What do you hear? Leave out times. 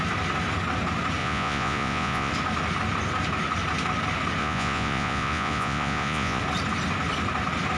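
Diesel truck engine idling steadily, with a high, even whine over the running.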